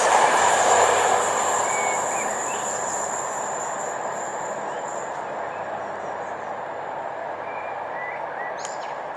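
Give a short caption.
English Electric Class 40 diesel locomotive 40145 approaching and running past with its train of coaches.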